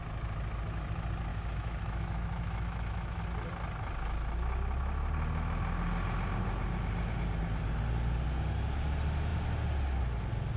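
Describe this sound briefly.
Diesel engine of a MAN Lion's City GL NG 323 articulated bus running, heard from outside the bus.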